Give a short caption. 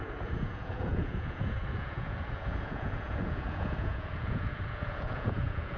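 Dualtron Thunder electric scooter at riding speed.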